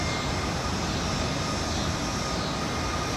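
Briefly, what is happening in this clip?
Distant jet airliner engines at a busy airport: a steady, even noise with a faint constant whine.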